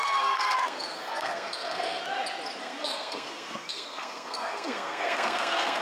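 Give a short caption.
Game sound in a basketball gym: many voices of a crowd talking and shouting.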